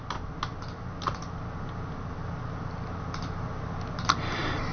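About seven sharp, scattered computer mouse clicks over a faint, steady low hum.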